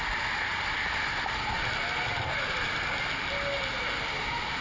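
Water rushing and lapping around an inner tube drifting down a water-park river, with faint voices of other riders in the background.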